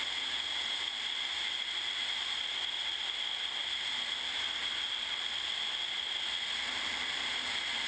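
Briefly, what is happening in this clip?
Freefall wind rushing over a head-mounted camera's microphone, loud and steady with a constant high hiss.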